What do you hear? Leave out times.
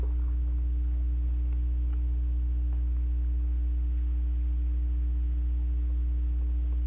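Steady low hum with a fainter higher tone above it, unchanging throughout.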